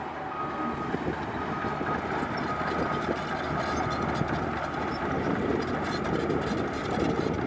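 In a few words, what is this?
reversing alarm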